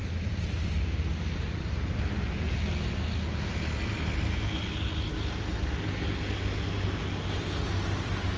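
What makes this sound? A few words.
traffic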